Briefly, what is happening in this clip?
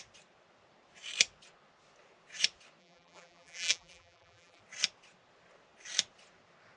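Heavy-duty Fiskars craft scissors cutting through a latex foam mattress.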